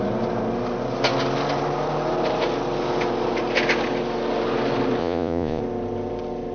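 Engines running with a steady, even drone, with a couple of faint clicks on top.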